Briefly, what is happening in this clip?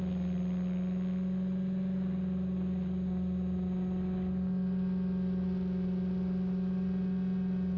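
SAB Goblin 500 RC helicopter in flight, heard from a camera on its tail boom: its rotors and motor give a steady hum that holds one pitch, with a low rumble that comes and goes underneath.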